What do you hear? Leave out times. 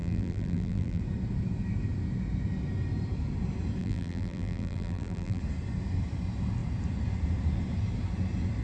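Double-stack intermodal well cars rolling past: steel wheels running on the rails in a steady, continuous noise with faint repeated clacks.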